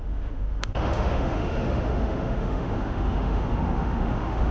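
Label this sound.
road traffic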